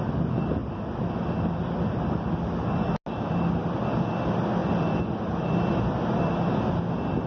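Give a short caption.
NJ Transit push-pull train of bilevel coaches rolling into the station and slowing almost to a stop, with a steady rumble of wheels on the rails.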